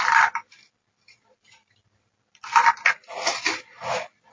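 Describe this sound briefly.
Hands rubbing and scooping soaked kidney beans and urad in a steel pot of water, heard as several short splashes and rattles with pauses between, as wet beans are lifted out onto a steel plate.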